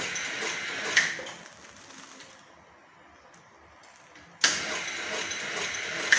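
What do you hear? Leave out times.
Semi-automatic sachet fill-and-seal machine running three cycles.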